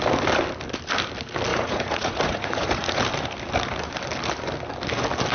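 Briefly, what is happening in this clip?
Crinkly packaging being handled and opened: an irregular run of crackles and rustles with brief pauses.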